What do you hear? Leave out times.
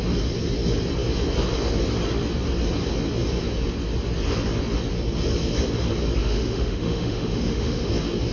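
Wind buffeting the microphone of a moving camera in a headwind, a steady low rumble.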